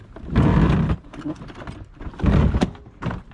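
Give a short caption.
Hand tools and metal parts being handled and shifted about in a van's racking: irregular clatters, knocks and rattles, with a few louder bangs.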